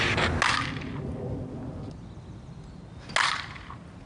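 A softball bat hitting a ball twice, about three seconds apart, each a sharp crack. Near the start, a whoosh fades away.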